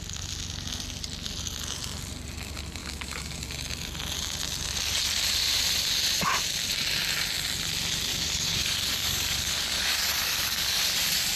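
Marinated meat sizzling in a frying pan. The frying hiss grows louder about four and a half seconds in and then holds steady, with one short clink about six seconds in.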